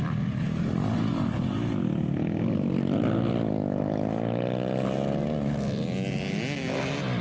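Several motocross dirt bike engines racing past, revving hard, their pitch rising and falling as the riders accelerate and shift; one bike swells loudest a little past the middle as it goes by.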